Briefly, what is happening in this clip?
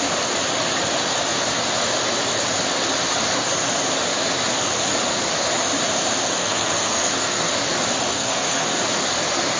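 Mountain stream tumbling over rocks in small cascades.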